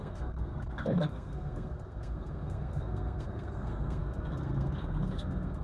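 Steady engine and road noise of a 1996 Toyota Hilux Surf turbo-diesel running, with one brief louder sound about a second in.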